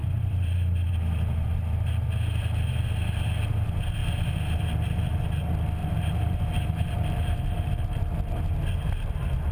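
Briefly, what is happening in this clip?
Motorboat engine running steadily with the boat underway, a strong low hum whose pitch shifts slightly a few times, over a rush of wind and water.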